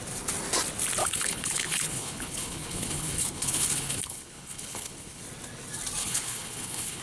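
Dry sand-cement and charcoal lumps crushed by hand and falling into a wet basin: a run of gritty crackles and crunches in the first two seconds, a sharp knock about four seconds in, then softer crumbling.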